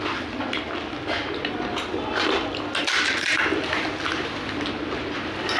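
Close-up eating sounds: a person chewing pani puri, with short crisp crunches and wet mouth clicks, the loudest cluster of crunches about three seconds in.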